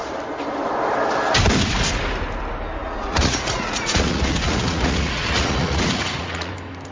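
A rushing noise builds for about a second and a half, then a run of loud, sharp bangs and crashes follows over the next few seconds and dies away near the end.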